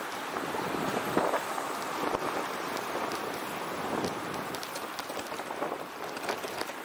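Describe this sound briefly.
Steady rushing noise of a bicycle ride through city streets, with traffic and scattered light clicks and rattles.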